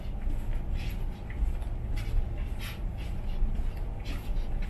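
Soft, irregular scuffing steps and rustling of someone walking along a carpeted ship corridor, over a steady low rumble.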